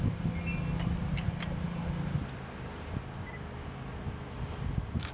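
A vehicle engine running steadily in a low hum that drops back about two and a half seconds in, with scattered clicks and knocks and wind on the microphone.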